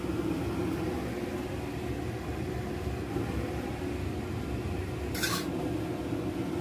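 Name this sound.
machine hum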